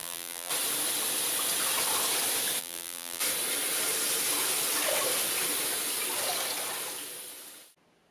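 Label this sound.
water tap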